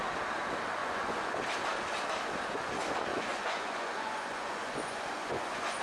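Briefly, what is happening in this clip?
Bangladesh Railway intercity passenger coaches rolling past on the track. There is a steady rumble.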